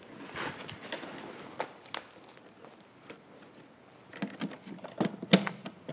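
A hose coupling being fitted to the rear port of a lifting-bag control unit: handling rustle and a few scattered clicks, then a cluster of sharper clicks in the second half, the loudest about a second before the end.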